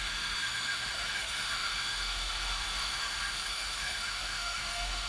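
Electric drive motors and gearboxes of a remote-control toy excavator whining steadily as it drives and turns on its tracks.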